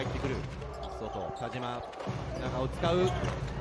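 Basketball game on a hardwood court: the ball bouncing and players' shoes squeaking in short high chirps over steady arena crowd noise.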